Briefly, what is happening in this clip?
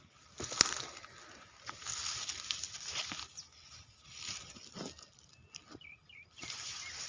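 Rice plants rustling as a hand grabs and handles stalks and grain heads close to the microphone, in uneven bursts with a few sharp crackles.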